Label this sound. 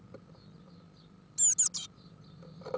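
nestling birds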